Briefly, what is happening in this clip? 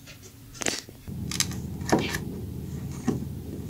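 Light clicks and taps of a thin wooden window sill cover being handled and fitted, and its finish nails tapped in with the head of end-cutting nippers.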